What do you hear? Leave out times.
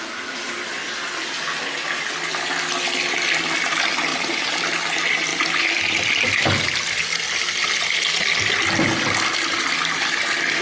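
Water from an electric pump gushing steadily out of a pipe into a tub: the pump, switched on through a Wi-Fi smart plug, is running.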